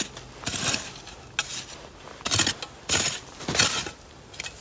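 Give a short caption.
Rustling and scraping of handwork, in short, uneven bursts with brief pauses.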